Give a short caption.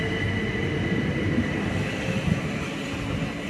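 Electric multiple-unit trains running along the platform at close range, among them a Southern Class 377 Electrostar pulling away. There is a steady high whine over the rumble of wheels on rail.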